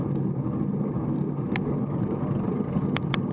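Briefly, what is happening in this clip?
Wind rushing over an action camera's microphone and road-bike tyre noise while riding at about 30 km/h, with scattered sharp clicks and knocks from the bike and camera mount over the road surface.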